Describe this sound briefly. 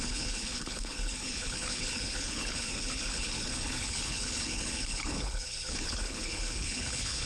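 Wind rushing over an action camera's microphone and tyres rolling over a dirt trail as a hardtail mountain bike is ridden fast, a steady heavy rumble with a few brief lulls.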